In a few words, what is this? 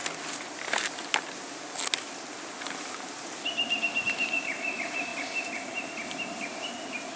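bird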